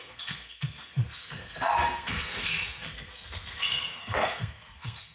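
A dog moving about on a hardwood floor, its paws and nails tapping in an irregular patter while it searches. There is one short bark about two seconds in and a sharp knock a little past four seconds.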